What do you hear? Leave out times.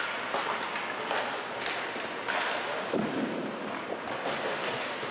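Ice hockey play: skates scraping the ice, with repeated sharp clacks and thuds of sticks, puck and boards.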